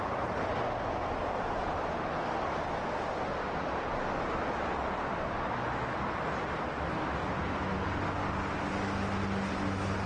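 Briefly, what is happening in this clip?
Airbus A320neo jet engines running at high power on the runway.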